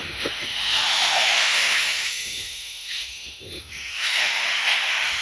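Small waves washing up on a sandy shore, a hiss that swells and fades in surges a few seconds apart, with a few soft footsteps in the sand near the start.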